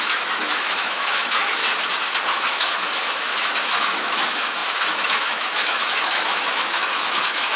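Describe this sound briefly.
Steady rain.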